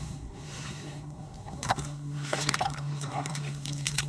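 Water sloshing, splashing and dripping as a caught carp is handled at the water's edge and let go, with busier splashing from about two seconds in, over a steady low hum.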